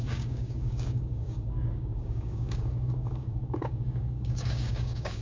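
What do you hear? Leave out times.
Car engine running, heard from inside the cabin as a steady low hum, with a few small clicks and rustles.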